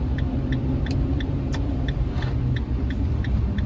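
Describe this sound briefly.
Camper van driving on a slushy road, heard from inside the cab: a steady low engine and road rumble, the engine note falling as the van slows.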